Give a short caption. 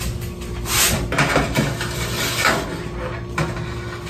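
Wire mesh trays of a Cosori stainless steel food dehydrator sliding into its rack slots and being set down, giving several scrapes and light clicks.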